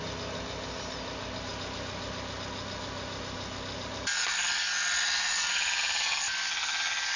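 A low, steady hum for about the first half, then an electric shaver buzzing from about halfway through as it is run over the neck and jaw.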